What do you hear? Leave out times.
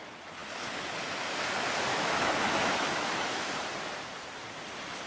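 Sea waves and wind on the microphone.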